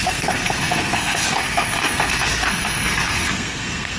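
Automatic wrap-around bottle labeling machine running: a rapid, regular mechanical ticking of about five ticks a second, with sharper clicks and a faint steady high whine. The ticking and whine stop shortly before the end.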